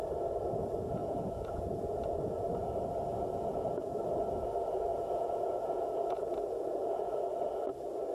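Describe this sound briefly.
Road bicycle rolling and slowing to a stop, heard through a handlebar-mounted action camera.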